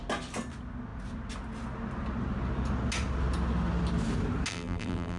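Tabletop gas stove being lit: the knob is turned and the piezo igniter snaps twice, about a second and a half apart, over a steady rush. A short knock near the start as a steel bowl is set on the counter.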